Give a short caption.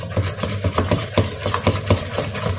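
Hand whisk beating a thin egg, sugar and oil batter in a bowl.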